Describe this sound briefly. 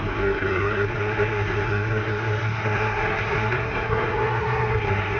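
Racing sport bike's engine at high revs, heard from on board the bike: a loud, steady engine note that rises and falls with the throttle.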